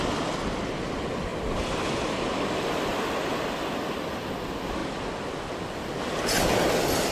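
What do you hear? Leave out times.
Ocean surf washing over a rocky reef shelf, a steady rush of water with wind buffeting the microphone.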